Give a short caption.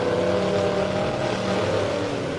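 Engines of several demolition derby cars revving hard and dropping back again and again, their pitch sweeping up and down, as the cars shove and ram into one another.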